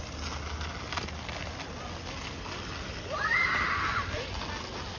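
Outdoor night ambience: a steady low rumble, with one brief, higher sound lasting about a second some three and a half seconds in.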